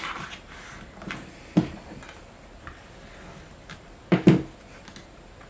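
Handling of cardstock and a clear acetate sheet on a cutting mat: light rustling and crinkling, with a few short knocks, the loudest a quick double knock about four seconds in.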